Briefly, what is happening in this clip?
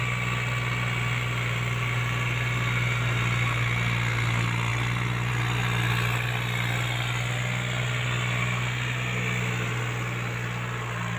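New Holland TT55 tractor's three-cylinder diesel engine running steadily under load while it drives a rotary tiller through the soil.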